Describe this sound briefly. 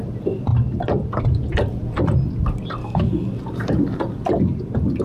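Small waves lapping and slapping against an aluminum boat hull, an irregular run of quick knocks and splashes, over a faint steady low hum.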